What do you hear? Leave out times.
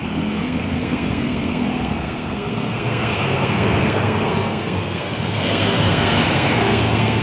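Bus engine running close by.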